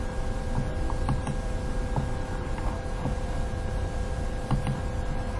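Steady low hum and a thin steady electrical whine from the recording's background noise, with a few faint clicks from a computer mouse.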